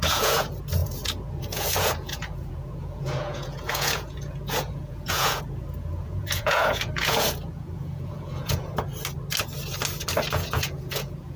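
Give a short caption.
Plastic trays of a children's art set and a sheet of paper being handled and set down on a table: irregular clicks, taps and short rustles.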